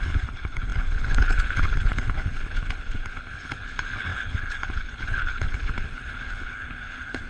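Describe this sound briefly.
Mountain bike descending a dirt trail at speed: wind rushing over the camera microphone and tyres rolling on dirt.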